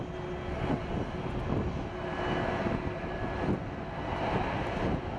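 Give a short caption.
Twin-engine widebody jet airliner at takeoff thrust: a loud, steady jet roar with a faint steady whine in it, as it rolls for takeoff and climbs out.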